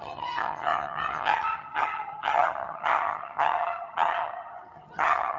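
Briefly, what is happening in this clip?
A kelpie barking excitedly during an agility run, short high-pitched barks in rapid volleys almost without pause.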